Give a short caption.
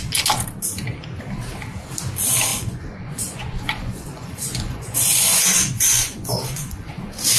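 Hands working inside a UV printer's print-head carriage, handling plastic ink dampers, tubing and a flat ribbon cable. Scattered small clicks and short rustles and crinkles.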